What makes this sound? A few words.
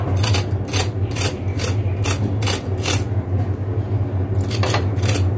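knife scraping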